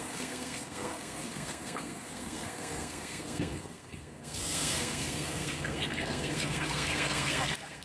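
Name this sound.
water pouring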